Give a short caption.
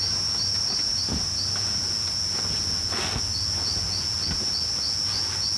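Forest insects droning steadily at a high pitch, with a fast, repeated chirping running beneath the drone.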